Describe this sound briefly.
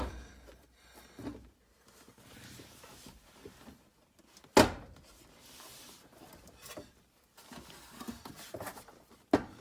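Knocks and clunks of a '65-68 Mustang heater box assembly being shifted and seated against the firewall under the dash, with hands rustling on the parts.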